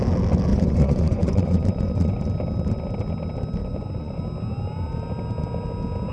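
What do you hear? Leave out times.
Onboard sound of an FMS P-47 1500mm electric RC warbird taxiing on tarmac.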